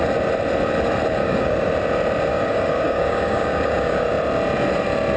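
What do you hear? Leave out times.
Yamaha Super Tenere's parallel-twin engine running at a steady cruise, with wind rush and tyres crunching over a gravel road.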